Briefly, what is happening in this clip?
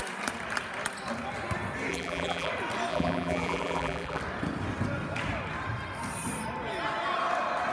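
Gymnasium crowd chatter with a basketball dribbled on the hardwood court.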